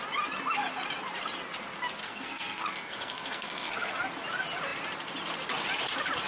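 Scattered faint bird chirps, with a few sharp clicks about five and a half seconds in.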